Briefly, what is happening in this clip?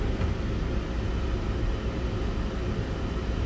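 Resort tram running along its track, heard from inside the car: a steady low rumble with a faint steady whine above it.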